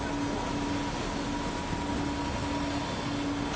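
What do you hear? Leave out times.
Kaltenbach WBZ 1500 plate drilling and profiling machine running while its torch cuts steel plate: a loud, steady hiss with a constant hum and a fainter higher tone.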